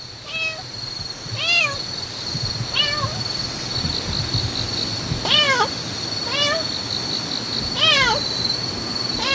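Tabby cat meowing repeatedly as it walks: about seven short meows, each rising then falling in pitch, roughly one every second or so.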